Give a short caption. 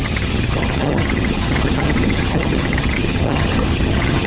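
Electric mountain bike riding over a leaf-covered forest trail: tyres rolling over the leaves, the frame and drivetrain rattling with frequent short clacks over bumps, and a steady rumble of wind on the chest-mounted camera's microphone.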